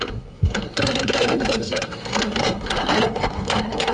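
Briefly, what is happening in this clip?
Plastic bottom half of a two-piece basket waste being screwed by hand up the long metal thread under a sink.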